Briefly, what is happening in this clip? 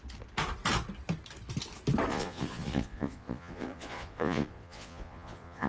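Irregular wooden knocks and clatter as a 2x4 block and hand tools are handled and set down on wooden attic floorboards.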